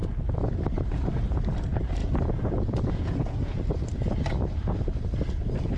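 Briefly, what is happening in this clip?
Wind buffeting the microphone of an on-bike camera as a mountain bike rides a forest trail, a steady low rumble, with frequent small clicks and rattles from the bike over the rough ground.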